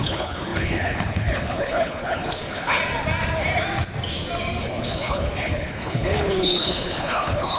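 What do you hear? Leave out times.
Basketball game in a large echoing gym: a ball bouncing on the hardwood court amid voices of players and spectators calling out.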